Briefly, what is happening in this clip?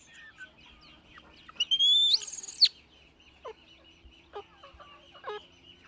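Baby macaque crying.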